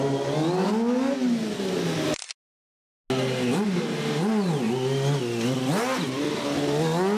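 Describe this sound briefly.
Stunt sportbike engine revving hard over and over, its pitch swinging up and down with each throttle blip, with a few short bursts of tyre squeal from the rear tyre.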